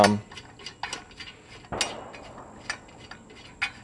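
Steel head bolts being turned down by hand into a Briggs & Stratton flathead engine's cylinder head: scattered light metallic clicks and clinks, with one sharper clink about two seconds in.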